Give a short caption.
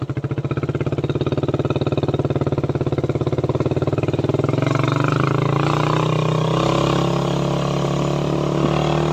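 Suzuki Raider 150 motorcycle's single-cylinder four-stroke engine running under way.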